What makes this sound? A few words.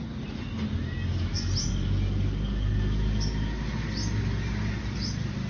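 bird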